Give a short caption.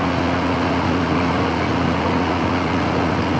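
Steady low background hum.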